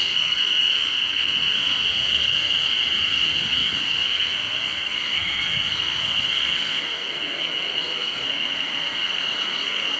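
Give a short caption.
Steady, high-pitched drone of insects singing.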